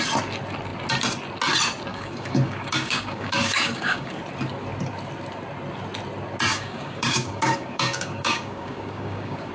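Spatula scraping and clanking against a stainless steel wok while stir-frying cabbage. The clatters come in quick runs of strokes, with a pause of about two seconds around the middle.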